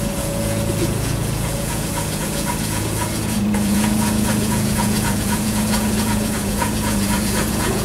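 Cloth rubbing briskly back and forth over a shiny ABS plastic telephone casing, polishing it with T-cut: a faint, rhythmic rasp of a few strokes a second over a steady low hum.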